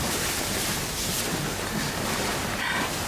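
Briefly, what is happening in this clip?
Rustling of a white cotton dress shirt being handled and unfolded.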